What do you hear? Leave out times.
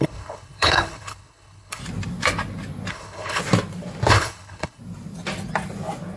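Wooden spoon scraping and knocking against a metal baking dish and pots as sauce is spread and pasta sheets laid in: scattered clicks and knocks over a faint low hum.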